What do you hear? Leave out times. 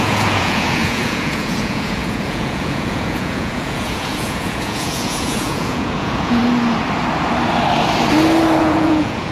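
Road traffic on a multi-lane street: cars passing.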